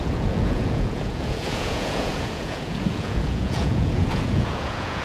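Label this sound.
surf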